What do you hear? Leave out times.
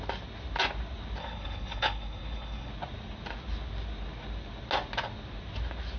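A kitchen knife slicing tomato on a plastic cutting board.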